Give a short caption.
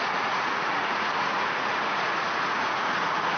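The CFM56 jet engines of a Boeing 737-800 rolling along the runway: a steady rushing noise, even and without breaks.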